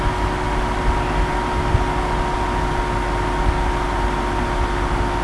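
Steady background hiss with a low hum and two faint unchanging tones, one a high whine and one lower, like machine or electrical noise. There is no distinct event.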